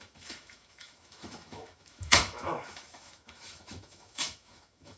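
Cardboard shipping carton being opened by hand: packing tape tearing and flaps pulled back. There is a sharp rip a little over two seconds in, with a brief squeaky trail, and another about four seconds in.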